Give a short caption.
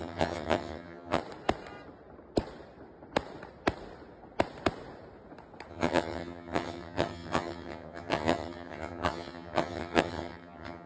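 A 49-shot firework cake firing.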